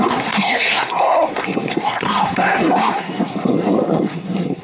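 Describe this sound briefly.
Sideline voices of football players and coaches talking and calling out, overlapping and indistinct.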